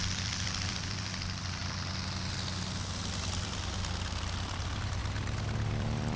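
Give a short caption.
Single-engine piston light airplanes running on a grass airstrip, their engine and propeller droning steadily.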